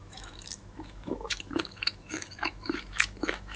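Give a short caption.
Close-miked chewing and crunching of crispy fried chicken, with bites into the skin crackling irregularly throughout.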